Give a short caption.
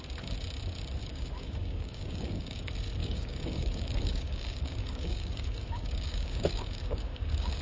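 Several knocks and clicks from inside a City-EL electric car at rest.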